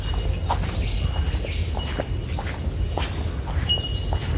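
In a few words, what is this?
birds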